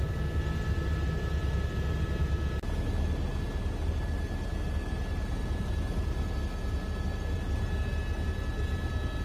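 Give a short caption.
Cabin noise of an Airbus AS350B3e helicopter in cruise flight: a loud, steady low drone from the main rotor and its Arriel 2D turboshaft engine, with several steady high-pitched whines on top.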